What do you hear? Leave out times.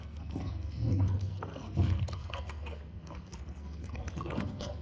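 A dog chewing raw meat, with irregular clicks and smacks from its jaws and mouth.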